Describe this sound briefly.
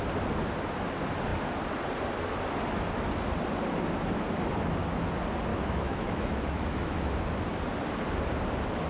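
Steady rushing of fast-flowing river water over shallow rapids, with a low rumble of traffic on the highway bridge overhead.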